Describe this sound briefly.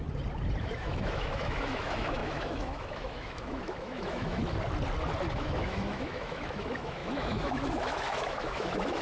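Sea water washing and lapping against the shore: a steady wash that swells a little a few times.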